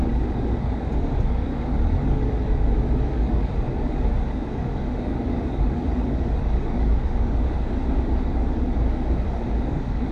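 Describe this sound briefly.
Subaru WRX S driving on a wet track: a steady, loud rumble of engine and road noise that swells several times as the engine load changes.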